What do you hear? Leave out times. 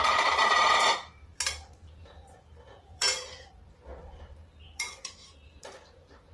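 A metal ladle scraping and knocking against an aluminium kadhai while stuffed bitter gourds are turned in oil.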